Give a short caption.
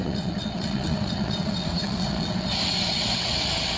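Diesel locomotive idling with a steady low hum, stopped on the crossing, while the crossing signal's Safetran mechanical bell rings with rapid, even strokes.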